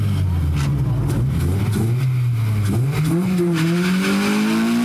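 Car engine running at a steady low speed, then revving up: its pitch climbs steadily over the last two seconds or so.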